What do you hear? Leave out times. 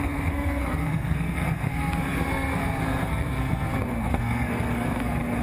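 Suzuki RG500's two-stroke square-four engine pulling hard at racing speed, heard from on board. The engine note holds fairly steady.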